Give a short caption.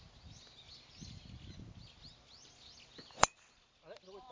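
Birds chirping in the background.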